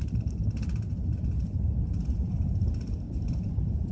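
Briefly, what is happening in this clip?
Steady low cabin rumble of an Airbus A380-800 taxiing: the engines at low thrust and the landing gear rolling over the taxiway.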